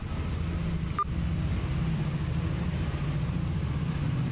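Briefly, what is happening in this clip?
A motor vehicle engine running close by, a steady low rumble.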